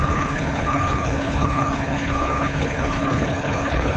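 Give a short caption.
Hi-rail truck's diesel engine running.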